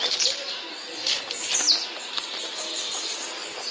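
Small birds chirping in short, high calls, several in the first two seconds and fewer after.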